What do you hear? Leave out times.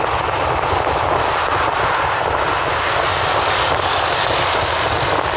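Steady road and wind noise of a car driving at speed, heard from inside the cabin.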